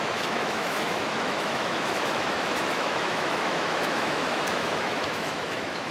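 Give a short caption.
Mountain river rushing over rocks in rapids, a steady unbroken rush of water.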